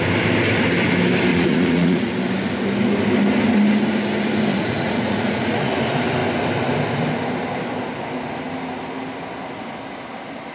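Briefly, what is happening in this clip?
PKP EN57 electric multiple unit passing along the platform.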